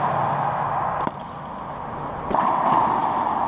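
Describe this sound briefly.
Racquetball rally.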